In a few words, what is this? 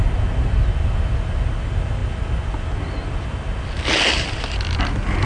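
RC plane motor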